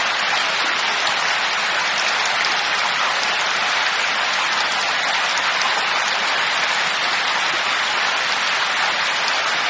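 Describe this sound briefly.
Steady rain: an even hiss of falling drops that neither builds nor fades, with no thunder or single loud drops standing out.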